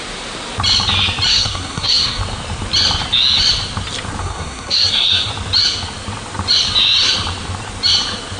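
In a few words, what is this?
bird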